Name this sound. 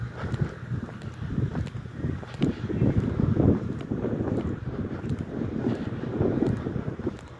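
wind noise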